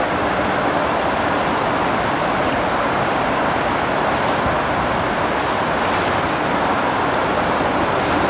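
Steady rushing of the Adige river in flood: fast, high floodwater running past a stone embankment, an even, unbroken noise. A few faint high chirps sound over it.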